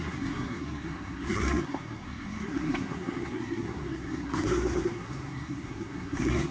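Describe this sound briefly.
Rock-crawler buggy's engine running and revving in bursts as it crawls over rocks.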